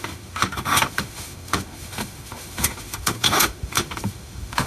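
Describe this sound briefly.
Ratchet and oil filter socket turning to loosen an oil filter: a string of irregular, sharp metallic clicks and clinks.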